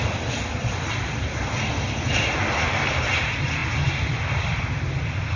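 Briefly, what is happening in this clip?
Embraer E175's twin GE CF34 turbofans spooling up to takeoff thrust.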